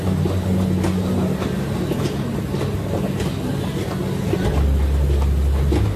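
Stepmill stair-climber machines running at a fast climbing pace of about 110 steps per minute: a steady low mechanical hum with repeated clicks and clunks from the revolving steps and footfalls. About four and a half seconds in, the hum deepens and gets a little louder.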